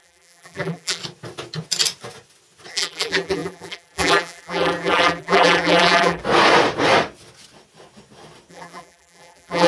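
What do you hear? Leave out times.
Clicks, knocks and rubbing of steel parts being handled as an angle grinder is fitted onto a homemade steel guide carriage with bearing rollers.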